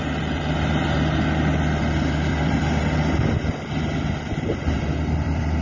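Rice combine harvester's engine running with a steady low hum, dipping briefly a little past halfway through.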